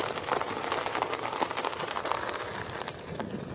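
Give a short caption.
Tyre of a one-wheel electric skateboard rolling over gravel, a dense crunching crackle full of small clicks, with dogs running alongside.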